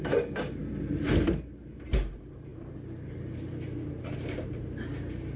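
Refrigerator-freezer doors being handled: a few clatters as a cup goes into the freezer, then a thump as the freezer door shuts about one and a half seconds in. Quieter rustling follows as the fridge door below is opened and a plastic food container is taken out.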